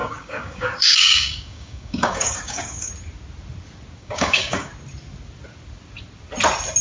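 A yellow Labrador retriever's short vocal sounds: a sharp, loud one about a second in, then three softer, breathy ones about two seconds apart.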